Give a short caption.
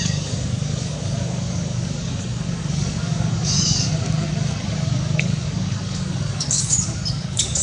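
Short, high-pitched squeaky calls.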